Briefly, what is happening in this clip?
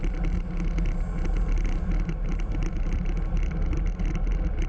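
Heavy wind buffeting on the microphone of a handlebar-mounted GoPro on a moving bicycle, a steady low rumbling roar, with many small rattles and knocks from the bike on the road surface.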